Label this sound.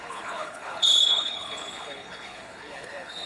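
whistle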